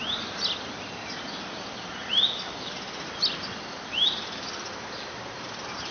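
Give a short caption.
Small songbirds chirping.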